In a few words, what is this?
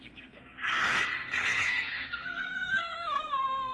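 cat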